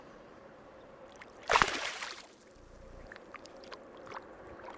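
A northern pike splashing into the river as it is released: one loud splash about two seconds in, then softer sloshing and a few small water ticks.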